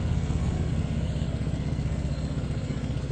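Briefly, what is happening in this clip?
Motorcycle engines running on the move, heard from a camera mounted on the riding vehicle with wind noise.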